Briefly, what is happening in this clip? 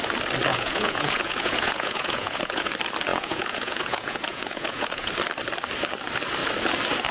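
Heavy rain pouring onto open water, a steady dense hiss of countless drops hitting the surface.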